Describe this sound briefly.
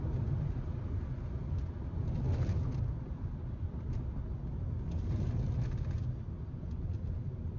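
Turbocharged Volkswagen engine running with an open exhaust cutout on an aftermarket downpipe, heard from inside the cabin as a loud, steady low exhaust drone.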